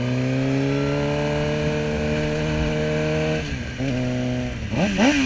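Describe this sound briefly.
Sport motorcycle engine pulling hard through the gears.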